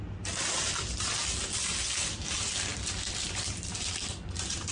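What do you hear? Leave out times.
Household handling noises.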